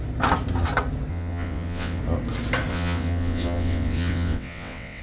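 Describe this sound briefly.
Creamy sauce with chicken pieces simmering in a frying pan, with irregular soft pops of bubbles over a steady low hum.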